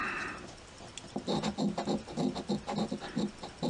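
A coin scraping the coating off a lottery scratch ticket. The short strokes start about a second in and repeat at about four a second.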